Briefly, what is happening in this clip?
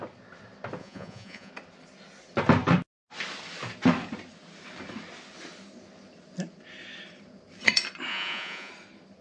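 Irregular metallic clanks, knocks and scrapes as cast-iron pump motor parts and a bracket are handled, turned and set down.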